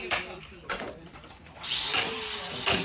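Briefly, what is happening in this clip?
Footsteps on loose dirt and gravel: a series of sharp separate steps.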